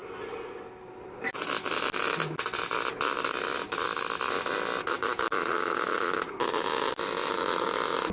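MIG (wire-feed) welder arc crackling steadily as a weld bead is run on the steel hitch. It starts about one and a half seconds in, breaks off briefly near the end, picks up again and stops just before the end.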